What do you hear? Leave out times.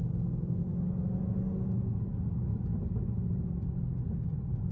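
Inside the cabin, a Dodge Charger Hellcat's supercharged 6.2-litre V8 runs at low road speed under light throttle.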